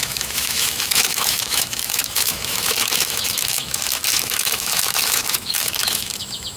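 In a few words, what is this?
tape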